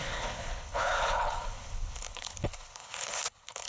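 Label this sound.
breathing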